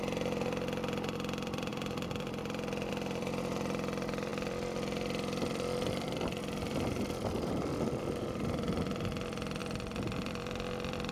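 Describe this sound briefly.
Engine of a moving motor vehicle running steadily.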